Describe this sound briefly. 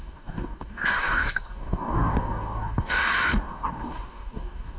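Underwater sound of a scuba diver breathing through a regulator: recurring gurgling rushes of exhaled bubbles, two sharper hisses of inhalation, and scattered small clicks and knocks.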